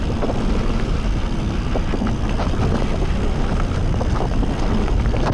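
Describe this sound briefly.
Wind buffeting the microphone of a camera riding on a mountain bike, with the bike knocking and rattling over bumps in a dirt trail.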